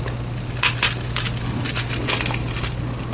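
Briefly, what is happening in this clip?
Small plastic parts of a Transformers Studio Series Leadfoot action figure clicking and rattling as it is handled and folded during transformation, in scattered faint clicks and short rustles.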